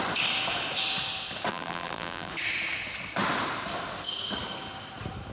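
Badminton rally: five sharp smacks of rackets striking the shuttlecock, spaced about a second apart with a longer gap near the end, each ringing on in a large echoing hall. Short high squeaks, typical of court shoes on the floor, come between some of the shots.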